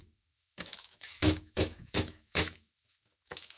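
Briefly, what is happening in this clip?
Blue slime squeezed, slapped and scrunched roughly by hand, giving quick runs of sharp pops and clicks with short pauses between handfuls.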